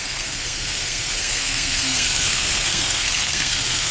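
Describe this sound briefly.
KATO N-gauge 500 series Shinkansen model train running on its track.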